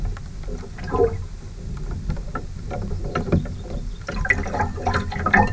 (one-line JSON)
{"title": "Lithuania, Sudeikiai, on pontoon", "date": "2013-05-19 14:10:00", "description": "recorded with contact mics", "latitude": "55.62", "longitude": "25.68", "altitude": "141", "timezone": "Europe/Vilnius"}